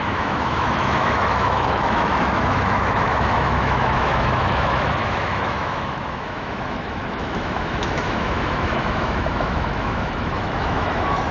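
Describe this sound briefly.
Light piston aircraft engines running at low taxi power, a steady low drone.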